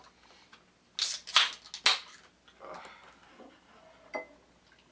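Beer cans being cracked open: sharp snaps of the pull tabs and short hisses of escaping gas, three in quick succession about a second in.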